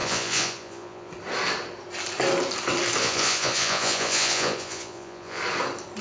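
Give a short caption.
Scissors cutting through baking parchment paper around a tart tin: quick snips and paper crinkling, in three stretches with short pauses between them.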